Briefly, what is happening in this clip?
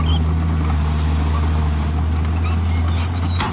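Komatsu D51PX bulldozer's diesel engine running steadily under work, its pitch dropping and coming back up a few times, with a few faint knocks.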